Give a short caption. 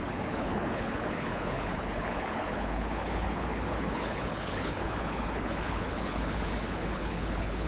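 V/Line diesel-hauled passenger train rolling past below.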